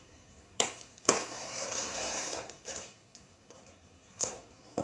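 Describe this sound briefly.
Utility knife slitting packing tape and cardboard on a flat cardboard box, with irregular scraping and rustling of the cardboard and a few sharp knocks.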